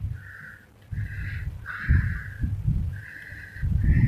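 A series of short, harsh bird calls, about five or six in four seconds, over an uneven low rumble.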